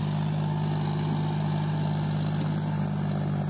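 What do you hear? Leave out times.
John Deere tractor's diesel engine under load, hauling a loaded trailer up a steep dirt track. It revs up sharply and runs hard.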